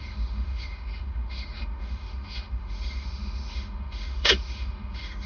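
Peregrine falcon chicks begging with a run of thin, high cheeps while they are fed, with one sharper, louder note about two-thirds of the way through. A steady low rumble runs underneath.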